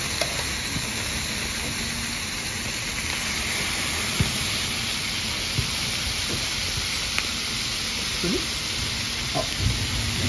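Marinated meat skewers and chunks of meat sizzling steadily on a stainless steel barbecue hotplate, with a few light clicks of metal tongs.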